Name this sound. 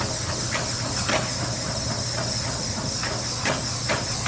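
torch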